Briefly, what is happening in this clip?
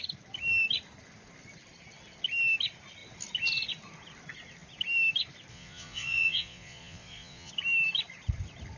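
Tailorbird (sold as prenjak lumut) calling.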